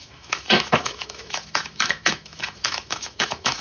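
Tarot deck being shuffled by hand, a run of sharp, irregular clicks and slaps of cards starting about half a second in.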